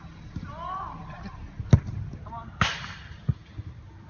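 A futsal ball kicked hard: one sharp smack about two seconds in, the loudest sound, followed a little under a second later by a second, noisier impact, with players shouting in the distance.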